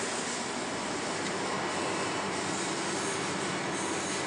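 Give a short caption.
Steady industrial machinery noise, a dense rumble with a constant hum.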